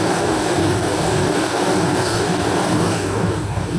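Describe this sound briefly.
Industrial wood-door sanding machine running, its sanding rollers and discs working a lacquered panel: a steady motor hum under a loud hissing grind.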